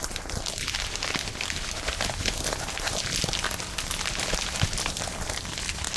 Spider Horde (1 min) STEREO 01
A sound created to suggest a horde of spiders crawling over the ground.
If you desire to use it, please include a credit to 'The Black Dog Chronicles' and provide the link, here:
thank you to everyone who contributes to this community.
creeping, creepy, horde, horror, insect, scary, spider